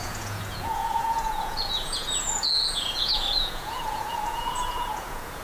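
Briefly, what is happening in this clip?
Birds calling in the dawn chorus.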